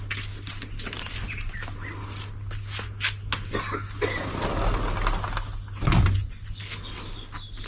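Footsteps on an outdoor path and birds chirping, over a steady low hum. About five and a half seconds in there is a single loud thump.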